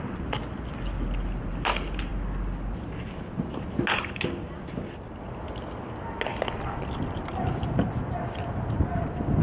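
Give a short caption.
Softball bat hitting pitched softballs in batting practice.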